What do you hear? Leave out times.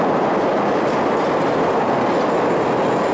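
Chicago 'L' Brown Line rapid-transit train running along an elevated station platform: a steady rumble of steel wheels on the rails.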